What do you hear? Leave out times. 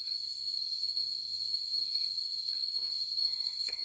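Forest insects droning with a steady, loud, high-pitched tone.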